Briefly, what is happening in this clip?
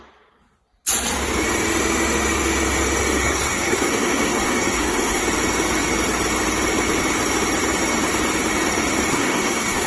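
Wagner Control Pro 250M airless paint sprayer's pump running steadily, pushing water through the system to flush it clean.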